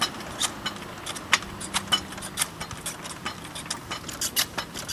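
Irregular light clicks and metal rattles from a foot-pumped mower lift being worked, over a faint steady low hum.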